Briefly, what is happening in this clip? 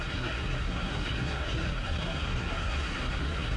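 Motorcycle cruising at a steady road speed: the engine note runs constant under wind rush over the microphone and tyre hiss on a wet road.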